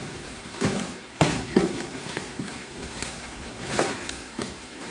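Plastic packaging crinkling and a cardboard box being handled while gear is pulled out of it: irregular sharp crackles and rustles, the loudest about one and a half seconds in.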